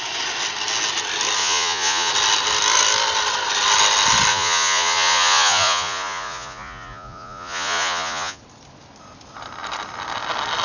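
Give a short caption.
Small electric motors and gearing of a garden-scale model locomotive and snowplough whirring as they push through deep snow, the pitch shifting with speed.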